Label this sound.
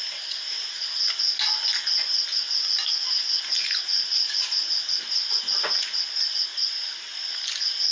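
insect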